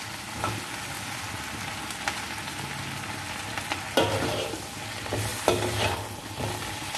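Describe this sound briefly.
Salted-egg-coated flower crabs being stir-fried in a stainless steel wok: a steady sizzle.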